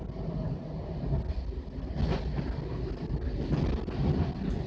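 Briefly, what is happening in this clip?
Interior of a Washington Metro 7000-series railcar running at speed: a steady rumble of wheels on rail and traction noise.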